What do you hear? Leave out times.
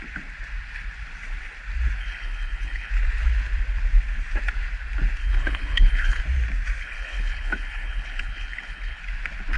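Choppy water sloshing and lapping against a kayak hull over a steady low rumble, with a few light clicks and knocks of gear being handled on deck.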